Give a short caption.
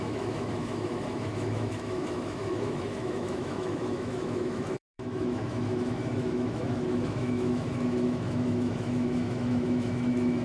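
Screw oil press running steadily under load as it presses oil cake, a constant mechanical hum with a steady tone.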